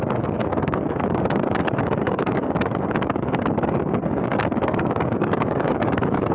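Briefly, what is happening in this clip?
Steady rush of a vehicle driving at speed, with tyre, engine and road noise mixed with wind buffeting and crackling on the microphone.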